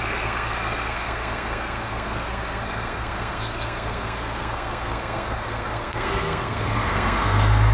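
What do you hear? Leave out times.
Yamagata Railway Flower Nagai Line diesel railcar drawing close.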